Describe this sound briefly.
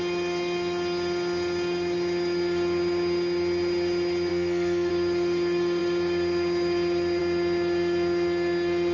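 RC airplane's electric motor spinning its propeller under throttle, a steady whine while it draws current from the LiPo battery.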